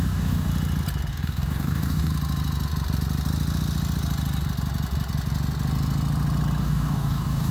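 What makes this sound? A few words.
motorcycle engine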